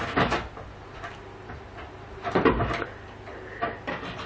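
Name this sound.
knocks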